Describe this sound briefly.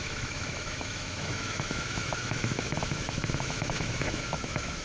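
Suzuki V-Strom 650's 645 cc V-twin running as the motorcycle is ridden on an unpaved trail, under a constant crackle and ticking of gravel and stones under the tyres.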